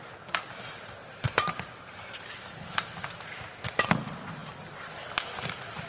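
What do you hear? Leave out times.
Badminton rally.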